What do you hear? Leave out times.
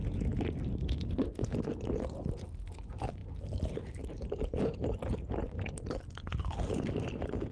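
Close-miked biting and chewing of crispy battered fried chicken: dense, sharp crunching and crackling of the fried crust.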